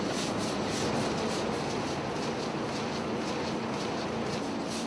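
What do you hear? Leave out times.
Burmeister & Wain eight-cylinder opposed-piston two-stroke stationary diesel engine running at about 115 rpm: a loud, steady mechanical din with an even rhythmic clatter.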